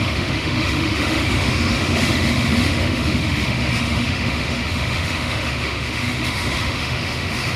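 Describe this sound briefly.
Loaded limestone hopper cars of a BNSF freight train rolling past.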